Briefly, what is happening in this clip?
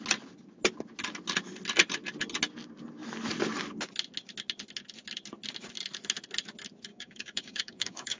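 Ratcheting ring spanner clicking in quick runs with short pauses as it tightens a pit bike's rear axle nut, with light metallic rattling of the tools.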